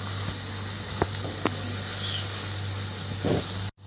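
Chopped onion, tomato and green chilli sizzling in hot oil in a kadhai as they are stirred with a wooden spatula, which knocks lightly against the pan a few times. The sound drops out abruptly for a moment near the end.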